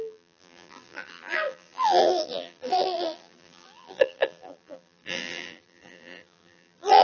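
Baby laughing and squealing in short bursts while playing with a dog, with a couple of sharp clicks about four seconds in.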